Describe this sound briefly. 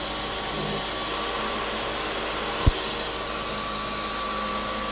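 Vertical knee mill's spindle running at 2800 RPM with a steady whine and the hiss of the mist coolant spray while a quarter-inch hole is peck-drilled in a steel part.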